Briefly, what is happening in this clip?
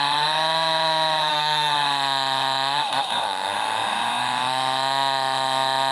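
Two-stroke chainsaw cutting through a large timber log at high revs.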